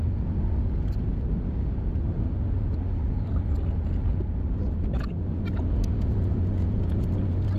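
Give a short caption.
Steady low rumble of a car driving along a highway, heard from inside the cabin, with a few faint clicks.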